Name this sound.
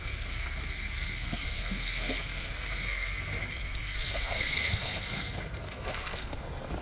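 fishing reel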